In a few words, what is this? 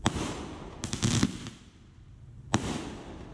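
fireworks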